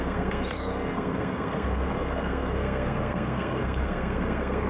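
Water boiling in a pot on an induction hob, over the hob's low hum, which steps up in spells of about two seconds. Near the start, two short high beeps from the hob's touch controls.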